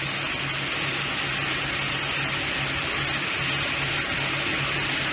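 Lampshade spot welding machine running idle with no weld fired: a steady low, slightly pulsing hum under an even hiss.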